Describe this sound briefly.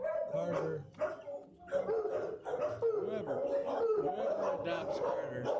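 Many dogs barking at once in shelter kennels.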